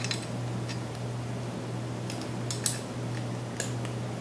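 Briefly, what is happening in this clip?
Light metallic clicks and taps, scattered irregularly, as a screwdriver turns metal mounting posts into a CPU water block's metal mounting bracket, over a steady low hum.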